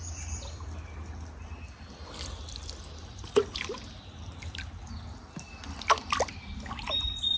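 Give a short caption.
Solo canoe paddling: water dripping and trickling off the wooden paddle blade with light splashes at each stroke, and scattered sharp knocks.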